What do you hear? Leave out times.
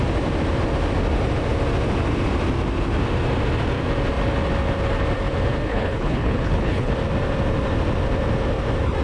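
Heavy wind rush over a helmet-mounted camera at highway speed, around 80 mph. Under it runs the steady drone of a Yamaha MT-07's parallel-twin engine cruising in sixth gear, its pitch shifting slightly with the throttle.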